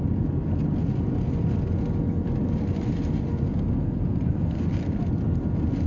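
Steady cabin noise inside an Airbus A320-214 on approach to landing: a deep, even rumble of its CFM56 engines and air rushing past the fuselage and extended flaps, with a faint steady hum on top.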